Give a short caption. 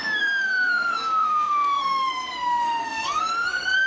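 UK fire engine sirens.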